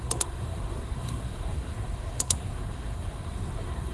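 Computer mouse button clicking: two quick double clicks about two seconds apart, over a faint low hum.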